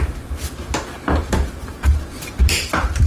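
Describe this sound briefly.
Plastic palmrest of a Dell Latitude E6540 laptop being pressed down onto the chassis, its clips snapping into place: a string of irregular clicks and light knocks with soft thumps from the hands pressing.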